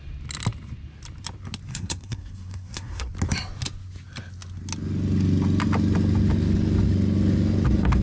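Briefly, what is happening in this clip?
Metal clinking and ticking of a wrench and bolts on an Argo ATV's track hardware.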